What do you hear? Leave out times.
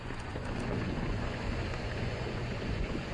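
Mountain bike rolling down a dusty, rocky dirt trail: steady tyre noise on dirt with scattered sharp knocks and rattles as the bike goes over rocks and roots.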